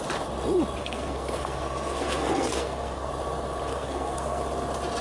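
Excavator running steadily while demolishing a building, with a hydraulic-sounding whine over the engine and sharp cracks and crunches of the structure breaking at the start, about two and a half seconds in and near the end.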